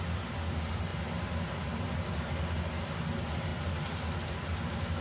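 Frozen banana leaf steaming and hissing as it is passed over a hot glass-ceramic stovetop burner to soften it, with water on the hot glass. The hiss fades in the middle and returns about three and a half seconds in, over a steady low drone.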